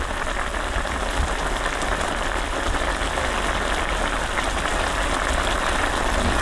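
Chicken and potato stew bubbling in a frying pan at a rapid simmer: a steady crackle of many small bursting bubbles over a low rumble.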